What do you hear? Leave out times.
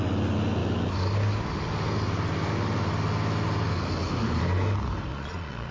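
A Ford diesel pickup's engine is running hard under load as it tows a stuck truck out. The revs rise and fall several times.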